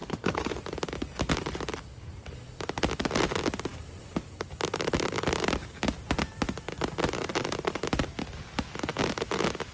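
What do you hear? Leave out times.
Fireworks display.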